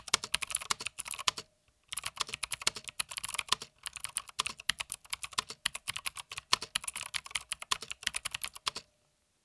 Sound effects > Other mechanisms, engines, machines
Fast Typing
Typing quickly on a Mechanical Keyboard. Recorded using a Pyle PDMIC-78
Clicking, key, Keyboard, Mechanical, Tapping, Typing